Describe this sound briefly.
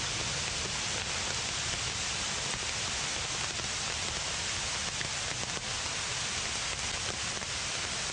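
Loud, steady rushing of water, an unbroken roar with no let-up, typical of a typhoon-swollen mountain stream and heavy rain.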